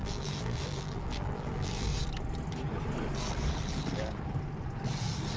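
Steady low rumble of a small motorboat at sea, with wind rushing on the microphone and a few short gusts of hiss.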